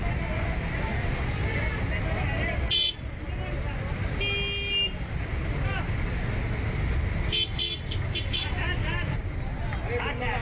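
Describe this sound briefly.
Busy street noise of crowd chatter and vehicles.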